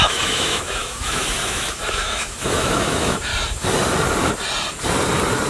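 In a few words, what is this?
blowing on fire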